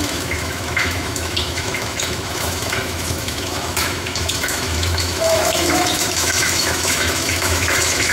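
Breaded pork strips shallow-frying in hot oil in a small pan: a faint, steady sizzle with many small crackles.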